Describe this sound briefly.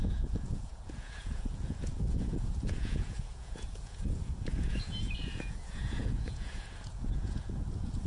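Footsteps climbing concrete outdoor stairs, with wind rumbling on the phone microphone.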